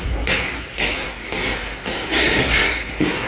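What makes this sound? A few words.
footsteps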